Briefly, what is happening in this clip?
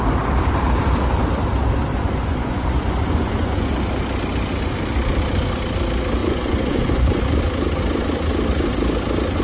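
Steady road traffic and idling car engines.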